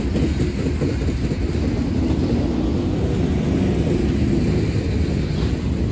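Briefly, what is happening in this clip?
A BNSF freight train's loaded coal cars roll past close by, making a steady, loud rumble of steel wheels on the rails.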